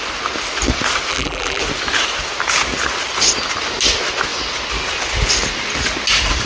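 Footsteps on a rocky dirt trail: faint, irregular crunches and knocks of shoes on soil and stones while walking.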